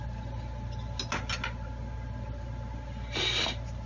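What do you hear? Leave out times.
Scattered light clicks and ticks of small tools and smartphone parts being handled on a repair mat, over a steady low hum.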